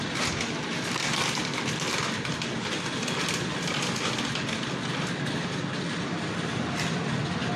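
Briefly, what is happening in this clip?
Plastic packaging crinkling and rustling in a mechanic's hands as a new tractor oil seal is unwrapped.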